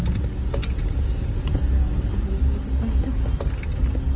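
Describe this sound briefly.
Suzuki Jimny heard from inside the cabin while driving slowly over a rough dirt track.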